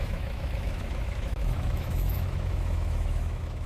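Diesel tractor engines running steadily with a low rumble as a tractor sits stuck in mud, the rumble swelling briefly about two seconds in.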